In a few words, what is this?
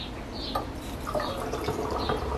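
water pouring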